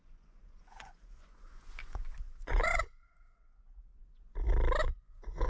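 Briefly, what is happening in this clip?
Sandhill cranes calling: a few faint calls.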